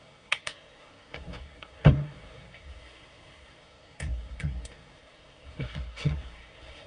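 Scattered clicks and low knocks from hands handling a fly-tying vise and a UV resin-curing torch: two sharp clicks, a louder knock about two seconds in, then two short clusters of clicks and knocks.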